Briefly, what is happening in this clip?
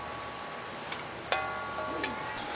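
Steady, high-pitched chorus of insects.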